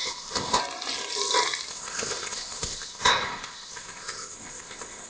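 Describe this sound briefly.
Diced onion sizzling in hot oil in a stainless steel pot while it is stirred with a metal spoon, with scraping and a few sharp clinks of spoon on pot.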